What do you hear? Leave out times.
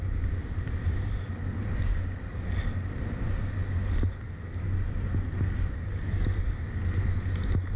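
Wind buffeting the microphone at skiing speed, over the steady hiss and scrape of skis carving on icy snow.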